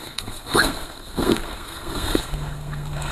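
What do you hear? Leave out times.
Backpack being handled and unpacked: fabric rustling, a zipper, and several sharp clicks of buckles or gear.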